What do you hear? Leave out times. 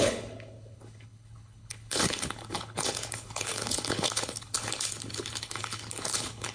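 Scattered clicks and short rustles of plastic makeup cases being handled.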